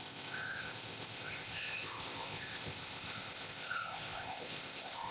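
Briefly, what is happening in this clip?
Steady hiss of rain with many short, scattered bird chirps over it.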